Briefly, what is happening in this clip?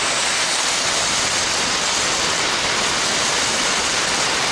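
Hypertherm MaxPro200 plasma torch cutting 25 mm Hardox steel plate at 200 amps.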